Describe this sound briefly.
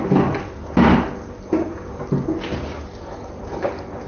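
Kitchen clatter.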